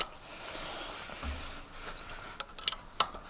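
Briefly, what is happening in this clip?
Steel wrench working the bolts of a tractor's hydraulic control valve as they are snugged down: light metal scraping and rubbing.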